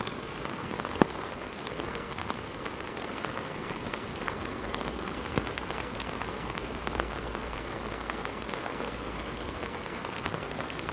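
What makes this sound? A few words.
rain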